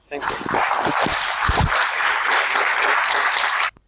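Audience applauding, starting about half a second in and cutting off abruptly just before the end, with a couple of low thumps in the middle.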